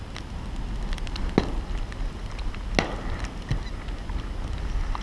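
Two sharp bangs about a second and a half apart, the second much louder, over a faint scatter of small clicks.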